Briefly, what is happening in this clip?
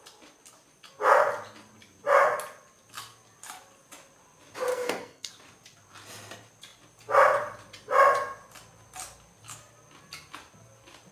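A dog barking: about nine short barks, single or in pairs.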